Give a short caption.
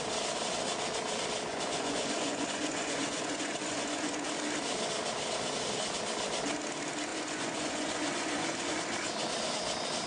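Shop drilling machine running, its drill bit cutting down into the head of a seized steel action screw in a Mauser 1895 rifle's trigger guard to drill it out. The sound is steady.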